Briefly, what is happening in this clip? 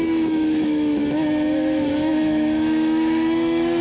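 Racing sportbike engine at high revs, heard from on the bike, holding a near-steady high pitch.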